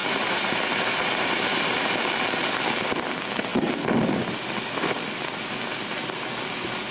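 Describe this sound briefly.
Crackling hiss of a worn old film soundtrack.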